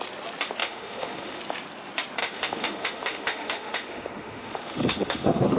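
Metal kitchen tongs clicking over a steady hiss of food sizzling on a hot grill, the clacks coming about four or five a second through the middle. About four and a half seconds in, a louder rough rushing noise sets in.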